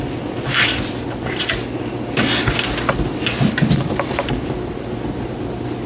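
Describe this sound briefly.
Tarot cards being handled and laid down on a wooden table.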